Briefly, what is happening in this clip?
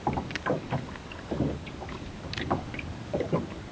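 Irregular light clicks and knocks of pliers, treble hooks and a lure being worked out of a pike's mouth by hand.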